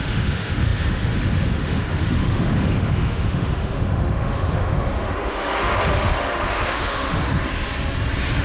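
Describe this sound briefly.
Small model jet turbine engine of a radio-controlled jet whining steadily in flight, its pitch shifting slightly as it passes.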